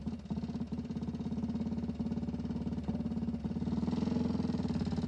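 Vintage BMW motorcycle engine idling with an even beat just after a kick start. It rises a little in speed about four seconds in as the bike pulls away.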